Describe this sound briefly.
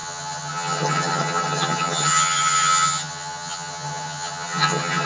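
Scuba diver breathing through a regulator.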